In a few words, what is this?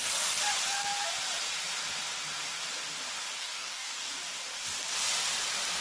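frying food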